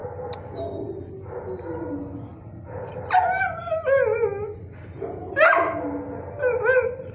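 A dog howling in wavering calls that fall in pitch. Fainter whining comes first, then several loud howls from about three seconds in.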